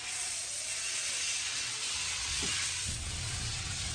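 A steady, loud hiss, with a low rumble joining in about halfway through.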